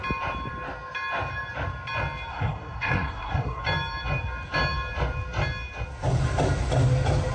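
Pere Marquette 1225, a 2-8-4 Berkshire steam locomotive, under way with its bell ringing about once a second. A little over five and a half seconds in, the locomotive's running noise grows louder and fuller.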